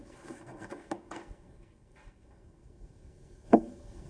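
Fiberglass motorcycle fairing shell being handled and fitted over the front end: a few faint taps and rubs, then one sharp knock a little before the end as it is set in place.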